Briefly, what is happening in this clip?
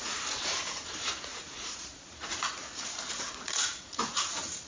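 Scissors snipping through packing tape on a cardboard box.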